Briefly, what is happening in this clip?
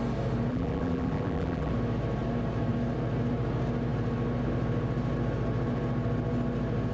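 Nohab diesel locomotive's EMD two-stroke engine running steadily under load, heard from inside the cab, with the rumble of the train running over the rails.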